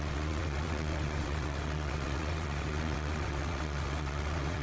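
Heavy machinery running steadily: a loud, even low drone with a hiss above it that does not change.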